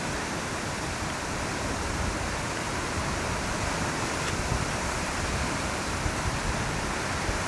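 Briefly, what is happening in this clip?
Ocean surf breaking and washing over shoreline rocks, a steady rushing noise, with an uneven low rumble of wind on the microphone.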